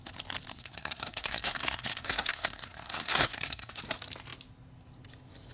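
Plastic wrapper of a trading card pack crinkling as it is torn open and handled, for about five seconds, then it goes quiet.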